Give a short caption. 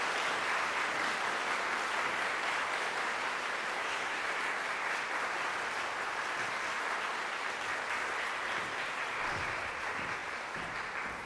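Audience applauding.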